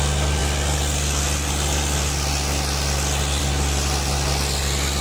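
Fiat 480 tractor's three-cylinder diesel engine running steadily under heavy load while pulling a disc harrow through soil.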